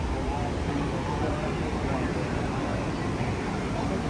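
Steady rushing of the artificial whitewater rapids and waterfalls of a theme-park river-rapids ride, under indistinct chatter of people.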